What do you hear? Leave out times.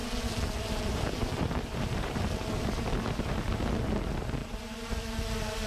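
Walkera Tali H500 hexacopter drone's electric motors and propellers whirring in flight, a steady multi-note hum heard from the onboard camera, with wind buffeting the microphone.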